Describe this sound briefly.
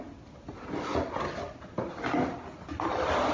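Cardboard shipping box being handled and pulled open by hand.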